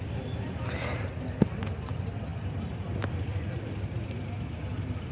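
A cricket chirping faintly: short high chirps at an even pace of about two a second, stopping near the end, with a couple of faint clicks.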